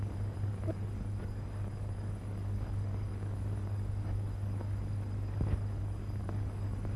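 A steady low hum with hiss and scattered crackles and clicks: the background noise of a worn 1930s optical film soundtrack.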